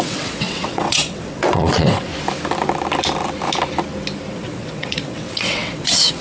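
Light clicks and taps from a small die-cast model car being handled on a tabletop, its little doors being worked; a sharp click comes about half a second in and another near the end.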